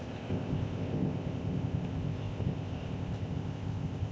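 Steady low drone of ship machinery running, with wind rumbling on the microphone.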